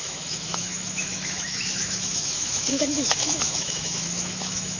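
Steady, high-pitched drone of insects calling at dusk. A brief voice-like sound comes about three seconds in.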